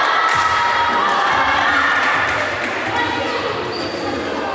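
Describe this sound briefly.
Basketball bouncing on a wooden gym floor, repeated knocks, with voices calling out, all echoing in a large sports hall.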